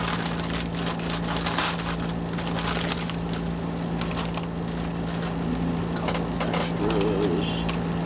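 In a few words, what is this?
aluminium foil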